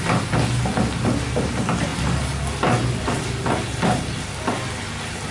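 Zucchini, onion and garlic sizzling in a frying pan as a wooden spatula stirs them, with scrapes and taps of the spatula against the pan, the loudest about three seconds in. The stirring dies away near the end while the sizzle goes on.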